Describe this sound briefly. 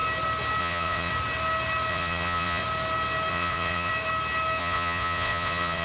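Steady, high-pitched whine with evenly spaced overtones over a low rumble, from a parked jet airliner close by, holding the same pitch and level throughout.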